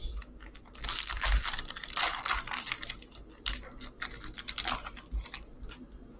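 Hockey card pack wrapper being torn open and crinkled by hand: a dense run of crackling from about a second in, easing off near the end.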